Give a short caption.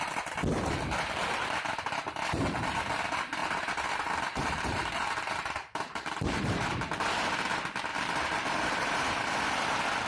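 Fireworks going off: a dense, continuous crackle of rapid pops and bangs.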